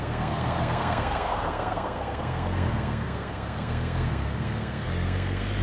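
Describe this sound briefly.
Audi R8 engine running at low speed as the car reverses and manoeuvres out of a tight parking space.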